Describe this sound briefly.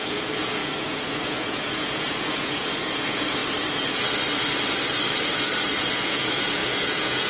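Band sawmill running steadily as its blade saws lengthwise through a large log, a loud continuous machine and sawing noise.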